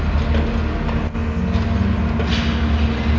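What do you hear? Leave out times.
Construction-site diesel machinery running steadily.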